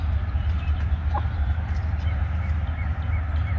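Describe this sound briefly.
Hens clucking softly.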